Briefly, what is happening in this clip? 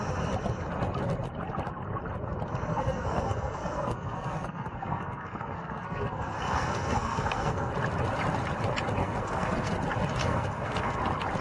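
Underwater ambience from a camera on a scuba dive: a continuous low rumble.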